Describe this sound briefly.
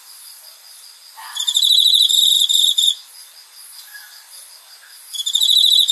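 A male cricket singing.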